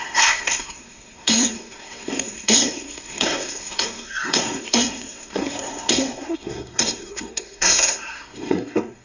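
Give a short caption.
Steel spoon scraping and clinking against a hot iron tawa as makhana (fox nuts) are stirred and roasted, with a faint sizzle under the repeated scrapes.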